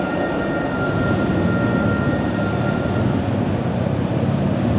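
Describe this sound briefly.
Alstom Citadis 402 tram pulling away.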